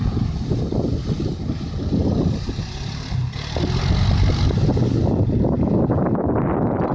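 Honda FourTrax 420 ATV's single-cylinder engine running as the quad drives through shallow water, with the hiss of spray thrown by the tyres loudest around four seconds in. The splashing stops about five and a half seconds in while the engine keeps running.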